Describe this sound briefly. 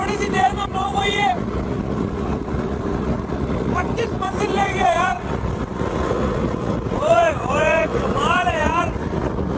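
Paramotor engine running steadily in flight, with wind on the microphone.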